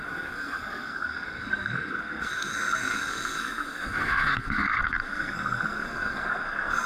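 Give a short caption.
Underwater sound through an action camera's housing: a steady whine.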